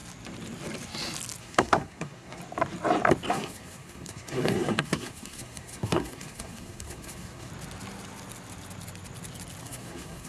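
Seasoning shaker bottle shaken over a rack of raw baby back ribs, the dry rub rattling in the bottle and pattering onto the meat in several short bursts over the first six seconds, then quieter.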